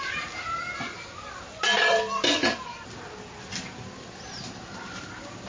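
Aluminium lid set onto an iron karahi: two loud metal clanks about half a second apart, each with a short ringing tone, a little before halfway through.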